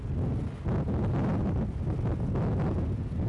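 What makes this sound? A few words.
boat engine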